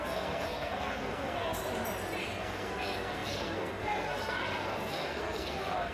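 Busy hall ambience at a roller derby bout: indistinct voices and the steady rumble and knocking of roller skates on the flat concrete track, echoing in a large room.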